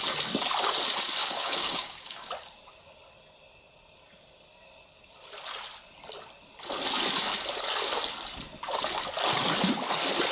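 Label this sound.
paddle splashing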